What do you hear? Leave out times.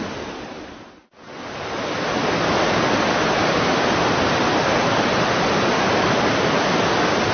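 Steady rush of a fast mountain stream tumbling over rocks in a narrow gorge.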